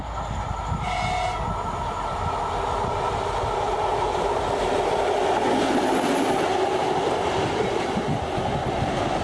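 M62M-001, a modernised M62 'Gagarin' diesel locomotive, running light past at speed: engine noise and wheels on the rails build to loudest as it passes, then fall away. A short high horn toot comes about half a second in, and near the end the sound changes abruptly to wind buffeting.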